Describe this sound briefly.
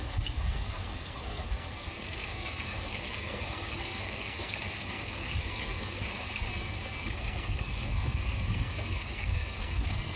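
Koi pond water trickling and splashing steadily, a continuous running-water sound with a low rumble underneath.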